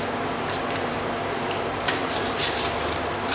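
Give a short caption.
A deck of oracle cards being shuffled by hand: soft, irregular flicks and rubbing of card against card.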